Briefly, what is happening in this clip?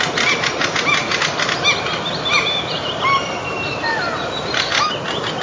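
Wild songbirds singing: repeated short whistled phrases and quick trills.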